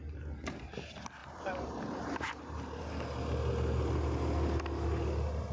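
A few sharp clicks and knocks as items are handled inside a car, then a steady low rumble of road and vehicle noise that grows louder from about halfway through.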